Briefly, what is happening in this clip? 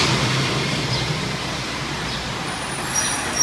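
Street traffic: a steady low rumble.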